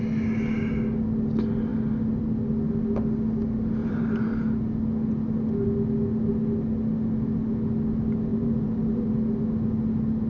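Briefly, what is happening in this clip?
A steady machine hum holding one low tone.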